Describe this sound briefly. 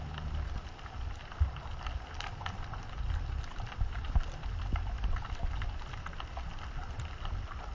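Underwater sound picked up by a GoPro inside its waterproof housing, muffled: a low rumble of water moving past, with many scattered sharp clicks and crackles.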